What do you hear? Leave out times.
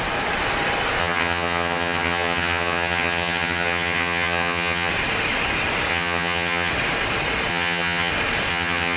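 A marble resizing machine runs steadily, its motor-driven circular saw blades spinning under water spray.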